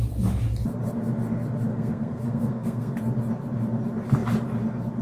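Pen scratching on paper in short repeated strokes as lines are drawn, over a steady low hum that starts about half a second in.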